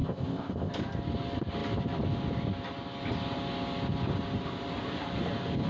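A fishing boat's machinery running steadily: a droning hum with a steady whine of several even tones, with wind rumbling on the microphone.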